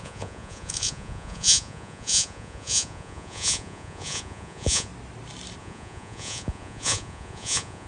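A run of short scraping strokes, about three every two seconds, with a couple of sharp knocks in the middle, over a low steady hum.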